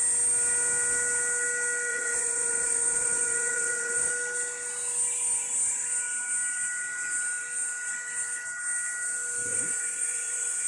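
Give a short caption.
Dremel rotary tool running steadily with a high whine, grinding down a corgi puppy's toenails; its pitch shifts slightly now and then.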